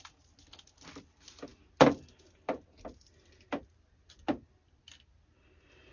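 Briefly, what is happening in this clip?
Scattered sharp clicks and taps of handling a plastic-wrapped Shark air purifier.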